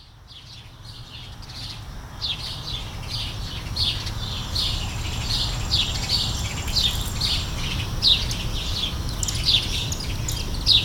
Early morning, Frauhiger Homestead Farm, Wells County, IN. Recorded at an Arts in the Parks Soundscape workshop sponsored by the Indiana Arts Commission and the Indiana Department of Natural Resources.
Indiana, USA